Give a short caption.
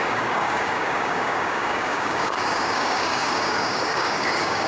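Steady outdoor background noise with a few sharp clicks and knocks.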